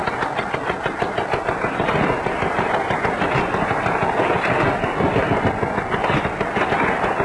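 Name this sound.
gunfire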